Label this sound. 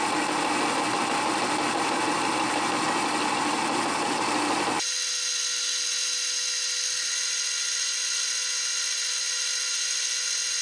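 lathe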